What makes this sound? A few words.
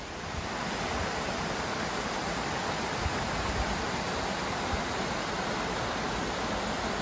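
waterfall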